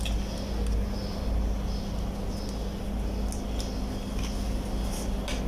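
Small plastic clicks and taps from a Kia car remote key's plastic shell being handled and fitted back together, with two sharper clicks close together near the end. A steady low hum runs underneath.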